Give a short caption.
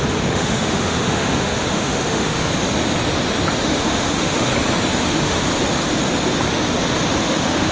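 A rocky river rushing over stones with a steady, even sound.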